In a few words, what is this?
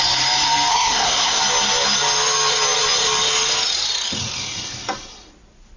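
angle grinder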